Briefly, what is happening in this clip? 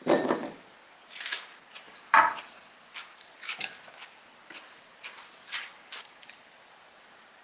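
Knife chopping food on a cutting board.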